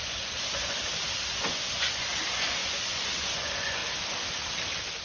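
Fermented pork belly sizzling on a charcoal grill: a steady hiss of cooking fat, with a couple of faint crackles about one and a half seconds in.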